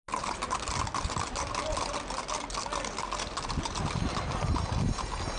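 Horse's hooves clip-clopping on a paved street as a ridden horse passes, a quick irregular run of hard hoofbeats. The sound cuts out completely for a moment just after the start.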